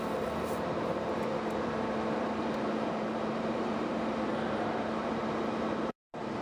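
Steady machinery running with an even hum, cutting out to silence for a moment about six seconds in.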